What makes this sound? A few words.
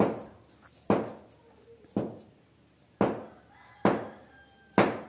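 knocking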